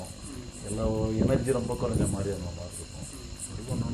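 High-pitched insect chirping repeating several times a second in the background, with a man's voice speaking briefly in the middle.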